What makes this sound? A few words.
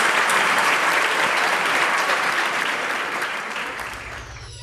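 applause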